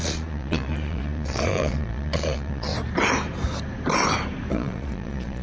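A man coughing and clearing his throat in a string of short, rough bursts, the two sharpest about three and four seconds in, over a steady low hum.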